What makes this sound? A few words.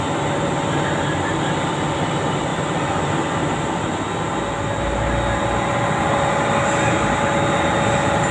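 machinery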